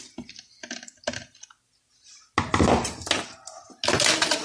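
Small clicks of a screwdriver turning a screw out of a steam iron's plastic housing, then two louder knocks and rattles, about two and a half seconds in and near the end, as the plastic parts are handled on the workbench.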